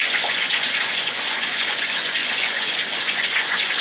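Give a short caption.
Steady rainfall: an even hiss of rain with many small drop ticks and an occasional louder drip.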